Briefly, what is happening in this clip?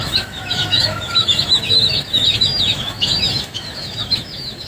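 Newly hatched chicks peeping almost without a break, many short high cheeps that fall in pitch, with a hen clucking low now and then.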